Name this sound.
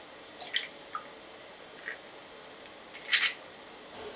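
egg cracking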